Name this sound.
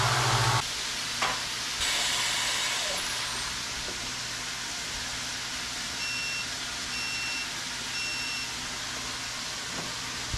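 vacuum sealer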